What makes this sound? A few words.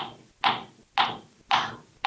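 metronome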